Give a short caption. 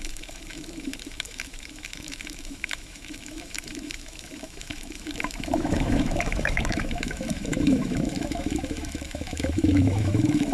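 Underwater sound through a GoPro's waterproof housing on a coral reef: a muffled wash of moving water, with several louder low surges and scattered faint clicks.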